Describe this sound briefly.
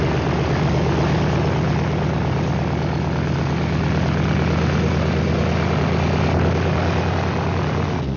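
Douglas DC-3's Wright Cyclone nine-cylinder radial engine starting up.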